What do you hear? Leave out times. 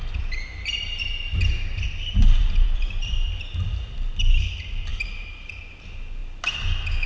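A badminton doubles rally: shoes squeaking on the court mat and feet thudding as the players move, with a few sharp racket strikes on the shuttlecock.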